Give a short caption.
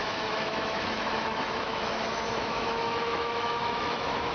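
A streetcar running along street tracks among city traffic: a steady rolling and road noise.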